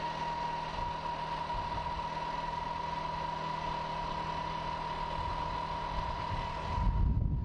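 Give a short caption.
K-Lion Santa 200 quad bike's engine running steadily at cruising speed with a high whine.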